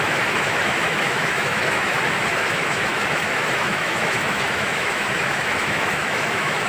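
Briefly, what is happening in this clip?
Steady rain falling onto the water of a garden pond: a dense, even hiss of drops splashing on the surface that does not let up.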